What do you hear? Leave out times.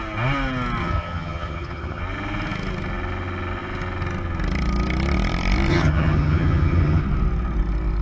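Kawasaki KE100's two-stroke single-cylinder engine revving up and dropping back again and again as the bike pulls away and runs through the gears on a gravel road, heard close from a camera mounted on the bike.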